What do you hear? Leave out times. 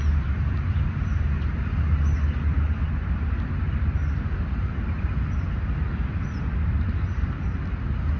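Outdoor seaside ambience: wind rumbling on the microphone over a steady noisy background.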